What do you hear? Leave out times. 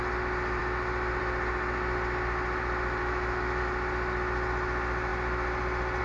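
Zetor Proxima 65 tractor's four-cylinder diesel engine running steadily, with a constant droning tone and no change in speed.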